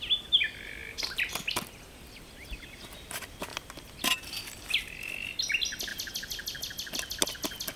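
Birds chirping: a few short whistled notes, then a fast run of repeated chirps from about five and a half seconds in, with scattered sharp clicks among them.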